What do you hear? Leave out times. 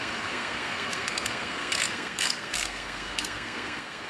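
Steady rain.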